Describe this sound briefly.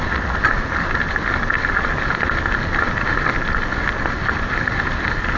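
Rockrider mountain bike rolling along a loose gravel track: a steady crunch of tyres on gravel, dotted with many small ticks and rattles and a few sharper clicks.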